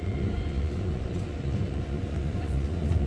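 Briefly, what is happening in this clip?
Lille metro VAL rubber-tyred automated train running, heard from inside the car: a steady rumble of the tyres on the concrete track with a steady humming tone over it.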